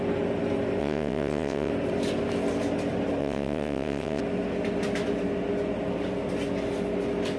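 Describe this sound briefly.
Steady mechanical hum made up of several tones, with a few faint clicks now and then.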